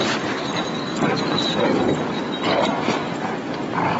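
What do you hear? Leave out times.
Feet and paws crunching and scuffing through snow as a person plays roughly with a large dog.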